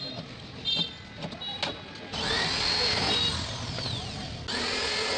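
Handheld electric drill boring through thin sheet metal, run in two bursts, its motor whine rising and then falling in pitch each time. Two sharp clicks come about a second apart before it.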